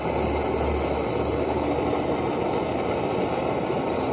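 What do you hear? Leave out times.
Hand-held gas blowtorch flame burning with a steady hiss-roar while it heats a copper pipe joint for soldering.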